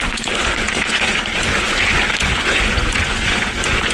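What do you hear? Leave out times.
Mountain bike tyres rolling and crunching over a dirt forest trail on a slow climb, with a steady crackle of grit and small knocks and rattles from the bike.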